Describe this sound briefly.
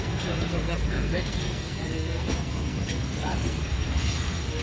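Street traffic noise: a steady low rumble of passing vehicles with the faint voices of people nearby.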